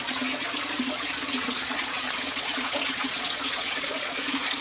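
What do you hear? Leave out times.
Water cascading into a koi pond, splashing steadily without a break, with a steady low hum underneath.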